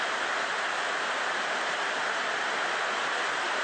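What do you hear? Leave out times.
Heavy rain pouring steadily onto banana plants and trees, an even, unbroken hiss of falling water.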